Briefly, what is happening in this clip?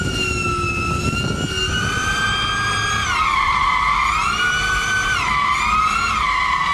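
Ford Mustang Mach-E 1400 prototype drifting: its electric drive whines, the pitch sliding up and down with the throttle, over rough tyre noise.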